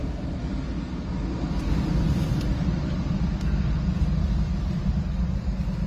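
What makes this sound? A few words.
engine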